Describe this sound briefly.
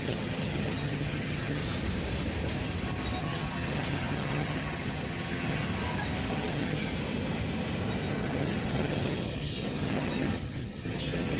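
Slow-moving freight train cars rolling past with a steady rumble of steel wheels on rail.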